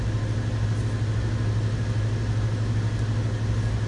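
Steady low machine hum, one even drone that does not change.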